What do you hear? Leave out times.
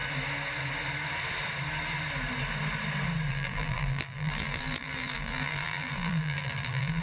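Racing engine heard from an onboard camera, revving up and dropping back again and again as it accelerates and shifts through the course, over constant wind and rolling noise.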